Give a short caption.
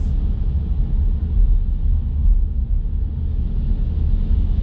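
Steady low road rumble and tyre noise of an electric Chevrolet Bolt driving on wet city streets in light rain.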